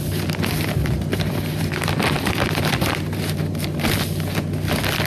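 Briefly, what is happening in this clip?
Paper coffee filter being folded and creased by hand: intermittent crinkling and rustling of thin paper.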